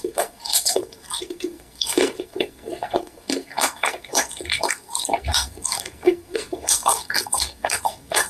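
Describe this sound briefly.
Close-miked wet chewing and mouth smacking of black-bean-sauce instant noodles and a kimchi dumpling.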